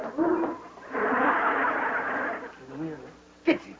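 Short vocal sounds and a dense noisy stretch of voice-like sound, then a single sharp smack near the end.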